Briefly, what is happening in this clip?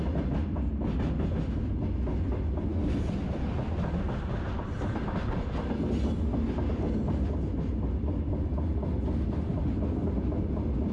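Freight train wagon rolling along the track, heard from on board: a steady heavy rumble with the clickety-clack of wheels over rail joints.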